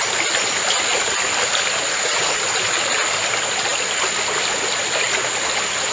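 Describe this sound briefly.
Jungle stream running steadily over a rocky bed, an even rush of water, with a constant high-pitched whine above it.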